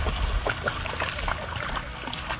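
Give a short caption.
A dog running through shallow water over a flooded dock, its paws splashing with many small quick slaps.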